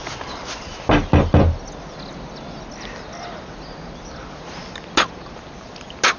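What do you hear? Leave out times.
Knocking on a door.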